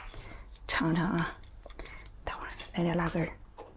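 Speech: a woman's voice in two short phrases about two seconds apart, with faint clicks between them.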